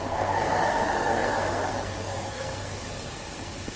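A person's slow, soft breath: one long exhale that swells about a second in and fades away by about three seconds, as she rounds her spine in a slow cat-cow.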